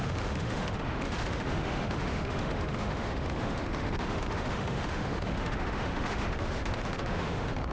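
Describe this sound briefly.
Steady, loud wind buffeting the microphone from a moving vehicle, with road and engine noise mixed in beneath.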